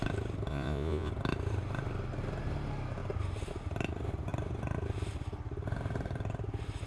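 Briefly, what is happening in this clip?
Yamaha MT-15's single-cylinder engine running at low speed as the motorcycle picks its way along a rough, rocky dirt trail.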